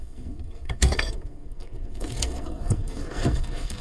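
Metal hook-and-eye latch being unhooked from a wooden coop door, with a series of clicks, rattles and knocks as the door is handled; the sharpest knock comes about a second in.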